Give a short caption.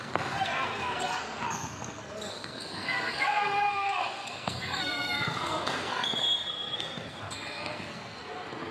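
Basketball being dribbled on a hardwood court in a large gym, under a steady mix of players' and spectators' voices talking and calling out.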